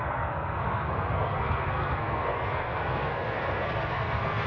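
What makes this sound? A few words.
jet airliner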